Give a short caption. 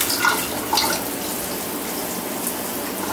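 Water rushing steadily from a Delta tub-and-shower mixing valve that has just been opened, flushing the lines after a new cartridge was fitted.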